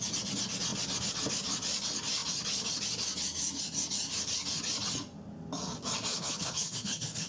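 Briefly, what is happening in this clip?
Steel knife blade of a Ka-Bar Becker BK17 rubbed back and forth on a wet coarse whetstone in rapid, even strokes while the bevel is reprofiled, with three brief pauses.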